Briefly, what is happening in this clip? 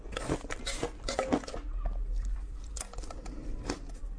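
Dense reshaped ice coated in milk powder crunching between the teeth in repeated bites. A metal spoon clinks and scrapes against the stainless steel bowl in between.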